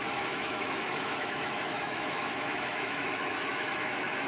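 Blower motor running steadily, driving air through a clear tube fitted with two swirl-making intake inserts: a steady motor whir with a rush of air.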